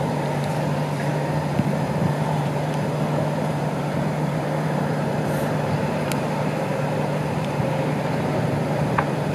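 Steady, distant engine hum, a low even drone with no change in pace.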